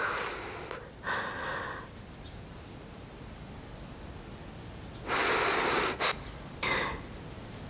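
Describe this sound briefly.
A woman's heavy breaths and sighs in distress: about six separate breaths.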